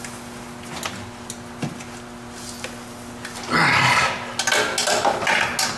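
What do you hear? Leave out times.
Quarter-inch ratchet clicking in a run of short ticks as bolts on a diesel turbo are snugged up by hand.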